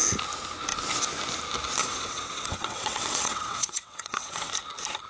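Scattered crunches, clicks and scrapes of footsteps and camera handling on a snowy forest floor of twigs and leaf litter, over a steady faint background hiss that drops away briefly about three and a half seconds in.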